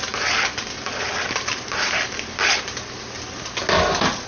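A spatula scraping sliced onions off a cutting board so they drop into a pot of cooking ground pork, then two sharp knocks about four seconds in as the board is set down on the counter.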